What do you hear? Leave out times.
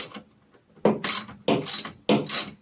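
Ratchet clicking in quick runs as a 17 mm nut on an engine mount is worked loose.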